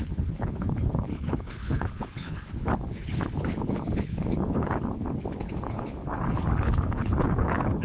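Heavy wind noise rumbling on the microphone aboard a small boat on choppy water, with the wash of the water and irregular short knocks and splashes mixed in.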